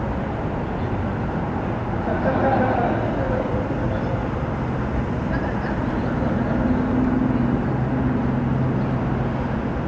Intense shooting heard from the terrace of the Philosophy cafeteria. Bursts of gunfire from the nearby military station "El Goloso" are heard in the background while students talk outside the cafeteria and an occasional car passes by the inner streets of campus.
Sony recorder ICD-PX333
Madrid, Spain, 11 December 2018